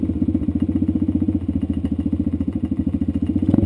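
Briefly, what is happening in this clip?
Dirt bike engine running steadily while being ridden, heard close up from the bike itself, with small surges in the throttle.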